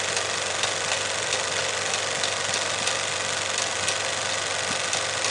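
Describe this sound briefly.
Steady hiss with scattered crackling clicks, like an old-film or worn-record crackle effect.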